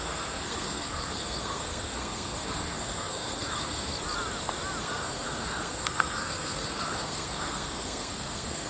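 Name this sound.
crow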